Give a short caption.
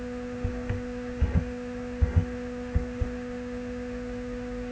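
Steady electrical hum at two pitches, one low and one an octave above.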